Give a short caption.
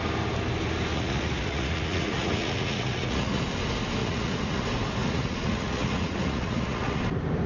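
Steady road noise and engine hum of a car driving, heard from inside the cabin.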